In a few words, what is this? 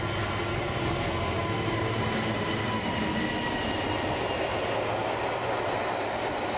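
freight train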